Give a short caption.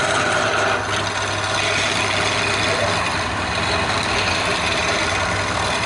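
Flat scraper held on a wood lathe's tool rest cutting the spinning wood, a continuous scraping rasp as shavings come off.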